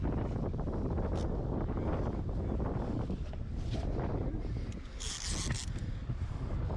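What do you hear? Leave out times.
Wind buffeting the microphone, a steady low rumble, with four short runs of rapid high-pitched clicking.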